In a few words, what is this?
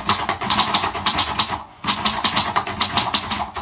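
clicking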